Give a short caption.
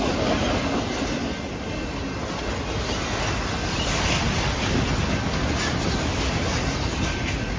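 Freight train of autorack cars rolling past close by: a steady rumble of steel wheels on the rails, with clacking over the rail joints.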